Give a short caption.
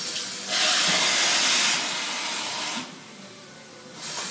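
Kitchen tap running as a cup is filled with cold water, faint and steady.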